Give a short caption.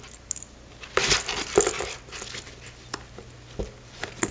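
Sheltie puppy shifting about in a cardboard box: scattered scrapes, rustles and clicks against the cardboard.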